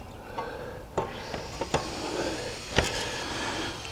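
A few light clicks and knocks of a bicycle rear wheel being fitted into the frame, its cassette and hub meeting the chain, derailleur and dropouts, with the sharpest click about three seconds in.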